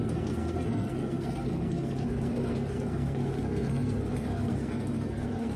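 Steady low electrical hum with a hiss under it, from a running 48V off-grid solar inverter and its equipment.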